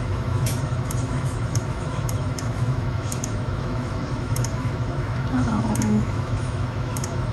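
Computer mouse clicking: a dozen or so short, light clicks at irregular intervals, over a steady low hum.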